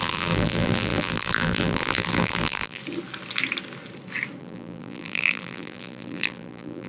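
Foam-bead slime (floam) being squeezed and kneaded by hand, a dense crackle of the beads that cuts off abruptly about two and a half seconds in. Then much quieter soft squishing with scattered small crackles as a glittery foam-bead slime is pressed and stretched.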